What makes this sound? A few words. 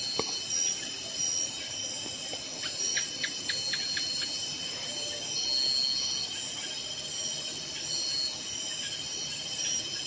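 crickets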